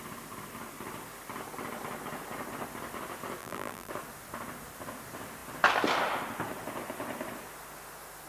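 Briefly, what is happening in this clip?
Gunfire.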